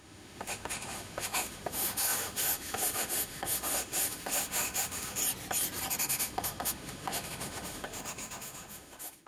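Mechanical pencil sketching on paper: continuous scratchy strokes with many small ticks as the lead is set down and lifted. The sound fades in at the start and stops abruptly just before the end.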